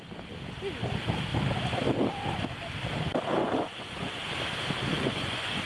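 Wind buffeting the microphone, over small waves washing in shallow water.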